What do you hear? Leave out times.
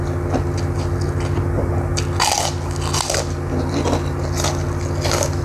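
Close-miked eating.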